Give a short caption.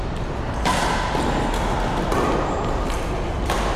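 Badminton rackets striking a shuttlecock in a rally.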